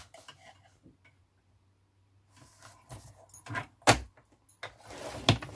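Hobbycraft paper trimmer's blade carriage drawn along its rail, cutting the sheet of paper, with a few sharp clicks and a scraping slide. The cutting blade is in use where the scoring blade was meant.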